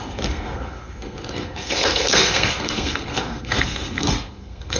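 Soft rustling of paper banknotes being handled, with a few light clicks and taps around the middle.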